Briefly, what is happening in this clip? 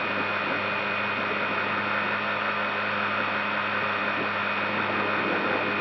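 Steady hiss with a low hum and a thin, high steady tone, with no distinct events; no running motors or impacts stand out.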